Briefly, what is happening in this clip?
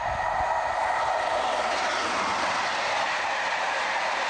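Locomotive-hauled passenger train passing close by at speed: a loud, steady rush of wheel and rail noise as the coaches go past.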